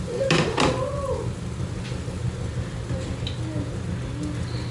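Two sharp knocks about a third of a second apart as a metal spatula strikes the pancake pan, over a faint frying sizzle and a steady low hum.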